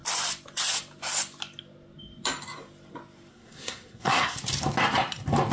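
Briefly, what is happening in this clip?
Kitchen food preparation: scraping and rubbing strokes on a board, in short runs with pauses.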